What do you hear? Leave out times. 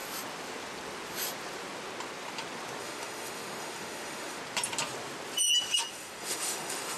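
A river rushing steadily over rapids.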